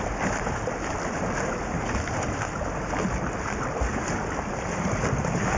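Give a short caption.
Water churning and bubbling around a camera held underwater beside a freestyle swimmer: a steady, muffled water noise with crackling bubbles.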